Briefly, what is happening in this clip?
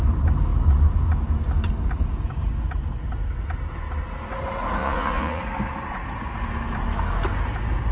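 A jet airliner's engine noise.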